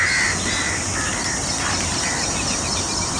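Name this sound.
birds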